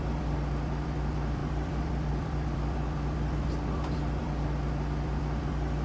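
Steady low background hum with an even hiss, and a few faint ticks scattered through it.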